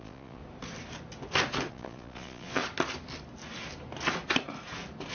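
Hand sanding: the end of a plastic pipe ring rubbed back and forth over a flat sheet of sandpaper, scraping freshly cured hot glue off it. It comes as several uneven scratchy strokes with short pauses between them.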